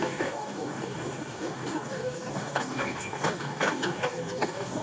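Wooden spoon stirring thick chicken curry in a steel pot: faint, irregular scraping and soft knocks of the spoon against the pot, over the wet squelch of the gravy.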